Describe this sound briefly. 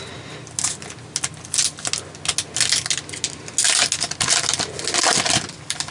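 Foil wrapper of a hockey trading card pack being torn open by hand, with irregular crinkling and crackling.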